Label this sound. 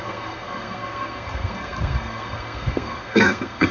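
cough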